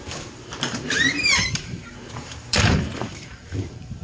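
A house door being opened, with footsteps: a short gliding squeak a little over a second in, then a loud knock or thud near three seconds.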